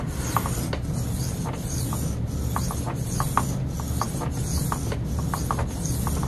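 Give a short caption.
Steel knife edge being drawn freehand across a Venev diamond sharpening stone, a soft scratchy rubbing in a steady run of back-and-forth strokes.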